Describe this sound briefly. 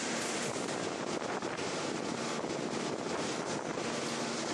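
Steady loud machinery roar from a hydraulic open die forging press at work.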